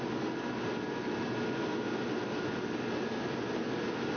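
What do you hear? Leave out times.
Steady loud drone of steel melt-shop machinery at a ladle furnace: a dense rumbling noise with several faint steady hums over it, not changing.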